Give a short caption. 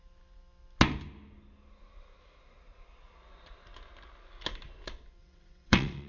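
Nail gun firing fasteners through an aluminium ceiling profile into the wall.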